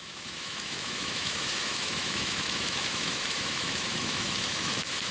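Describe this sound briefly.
Chopped onions frying in rendered bacon fat in a pot over a campfire.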